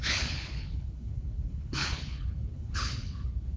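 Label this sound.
breathing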